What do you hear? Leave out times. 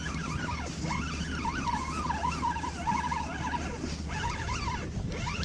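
A steady low rumble of wind and lapping water on the boat. Over it comes a string of faint, wavering squeals that rise and fall in pitch again and again.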